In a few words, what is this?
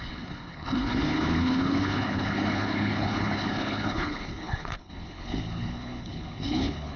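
tractor engine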